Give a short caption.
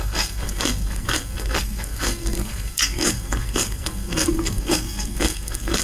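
Close-miked chewing of panipuri.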